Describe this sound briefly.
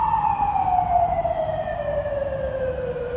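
Wailing alarm siren of a school's fire and earthquake drill.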